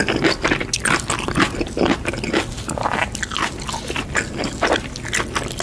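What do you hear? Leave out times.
Close-miked chewing of crunchy crumb-coated fried food, a dense stream of crackly crunches and wet mouth sounds.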